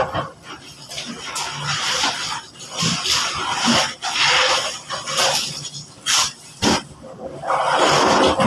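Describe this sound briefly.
Wet, soapy clothes being scrubbed by hand in a plastic basin.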